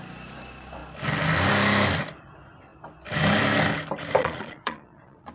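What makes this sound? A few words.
sewing machine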